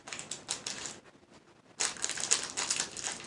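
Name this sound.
candy wrapper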